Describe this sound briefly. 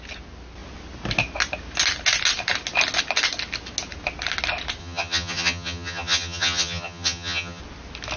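Irregular small clicks and ticks of a hex driver working a set screw on an RC crawler's metal driveshaft and the parts being handled.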